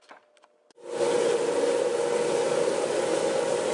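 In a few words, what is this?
running tap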